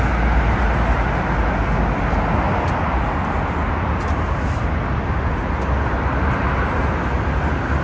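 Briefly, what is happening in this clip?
Steady road traffic noise: a continuous low rumble of cars.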